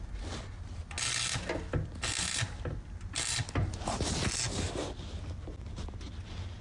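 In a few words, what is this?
stick welder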